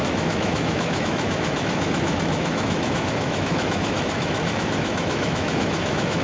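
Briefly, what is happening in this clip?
Steady, loud din of textile mill machinery, with a fast, even ticking running through it.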